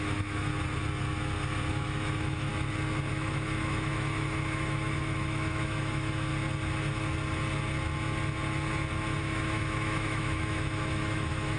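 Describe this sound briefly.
Yamaha R1 inline-four engine at full throttle.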